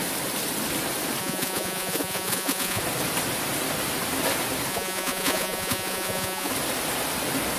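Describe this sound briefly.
Steady hiss of heavy rain falling.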